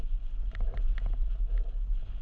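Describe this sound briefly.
Downhill mountain bike descending a rough dirt trail at speed, with constant rattling and irregular sharp clicks from the bike clattering over the bumps, over a heavy low rumble of wind buffeting the helmet-camera microphone.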